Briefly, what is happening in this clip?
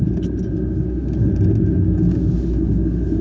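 Inside a car driving on a snow-covered road: a steady low rumble of engine and tyres, with a few light clicks.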